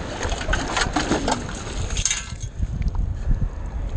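Perforated steel sand scoop lifted from shallow water and shaken, sand and shell bits rattling and clicking against the metal basket for about two and a half seconds, then thinning to a few small clicks.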